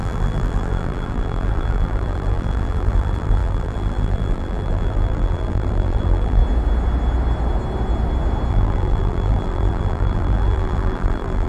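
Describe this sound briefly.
Approaching suburban electric train sounding two warning signals over a steady low rumble.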